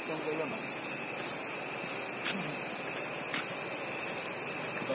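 Night insects, such as crickets, chirring in a steady, continuous high-pitched drone.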